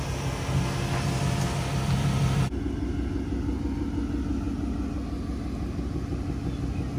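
Ford Mustang GT's 5.0 L Coyote V8 idling with a steady low rumble; the sound changes abruptly about two and a half seconds in.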